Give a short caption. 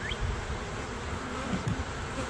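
Honeybees buzzing steadily in large numbers around an open, crowded beehive. A few light knocks from the wooden hive parts being handled.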